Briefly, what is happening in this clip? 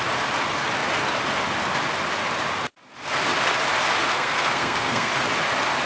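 Steady rain pattering on a tin roof, with water dripping off the roof edge.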